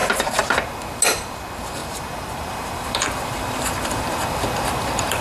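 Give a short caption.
Ratchet and hands working the float-bowl bolt of a Briggs and Stratton lawnmower carburetor.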